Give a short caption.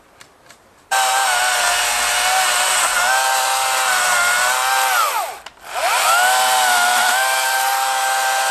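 Battery-powered chainsaw trimming branch stubs off a log. Its motor whine rises as the trigger is squeezed, holds steady through the cut, and drops away on release.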